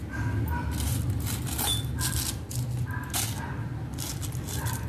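Clear plastic bag crinkling in several short rustles as it is handled, with small metal parts clinking inside it.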